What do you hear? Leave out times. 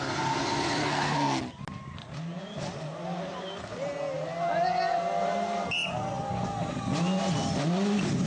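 Rally cars, including Mitsubishi Lancer Evolutions, passing at speed on a dirt stage, their engines revving up and down as the drivers lift and shift. The sound breaks off and restarts a few times as one car gives way to the next.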